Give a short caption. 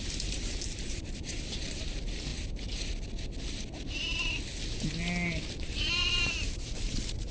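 Bleating from a grazing flock of sheep and goats.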